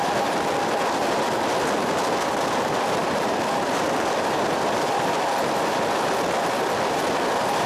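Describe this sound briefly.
A train running along the track: a steady rolling noise with a faint, steady high-pitched tone over it.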